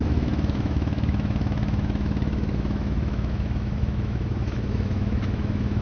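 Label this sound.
motor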